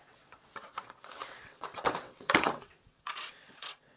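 Parts of a Traxxas XRT RC truck's chassis being handled and set down on a workbench: a series of clunks and knocks, the loudest about two and a half seconds in.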